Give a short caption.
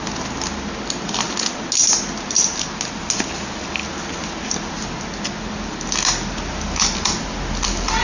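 Snap-off utility knife cutting through packing tape and cardboard, with cardboard being handled and pulled apart.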